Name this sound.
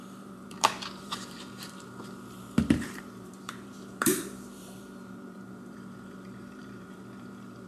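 pouring liquid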